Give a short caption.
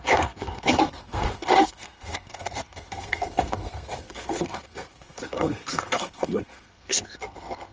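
A bevel-edged chisel paring the angled shoulder of a hardwood door rail by hand: a run of short, irregular scraping cuts into the wood.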